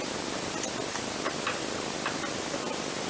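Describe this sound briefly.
Small precision screwdriver working the screws of a Nikon zoom lens's bayonet mount: several faint, irregular ticks of the tip against the screws and mount, over a steady hiss.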